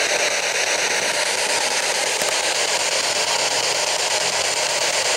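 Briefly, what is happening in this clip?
Steady hissing radio static from a spirit box, a radio that scans across stations, played through a small external speaker.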